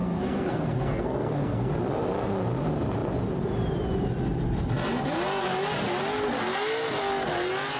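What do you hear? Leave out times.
Drift car engines revving hard up and down, over and over, with tyres screeching.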